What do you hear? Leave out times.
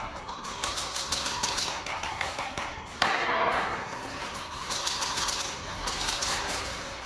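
Airsoft guns firing in rapid runs of sharp clicks and pops, echoing in a large warehouse hall.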